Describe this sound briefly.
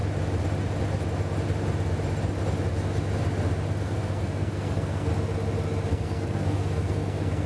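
Steady low drone of engine and road noise inside a moving coach at highway speed.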